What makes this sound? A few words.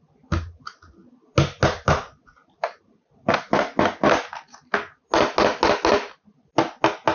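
cardboard box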